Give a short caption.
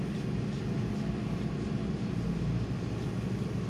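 Heavy construction machinery's diesel engines running steadily in a low drone with a steady hum, and no pile-hammer blows.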